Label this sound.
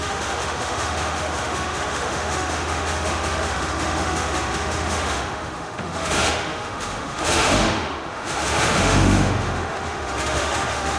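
diesel engine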